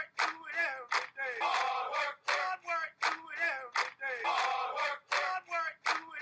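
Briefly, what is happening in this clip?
Shouting voices in a quick repeating pattern.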